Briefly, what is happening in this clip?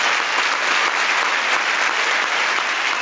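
A hall audience of over a thousand people giving a standing ovation.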